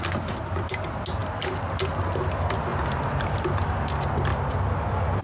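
Stir stick scraping and knocking against the inside of a metal paint can as thick high-build primer is stirred. There are irregular sharp knocks, most of them in the first half, and the sound cuts off suddenly near the end.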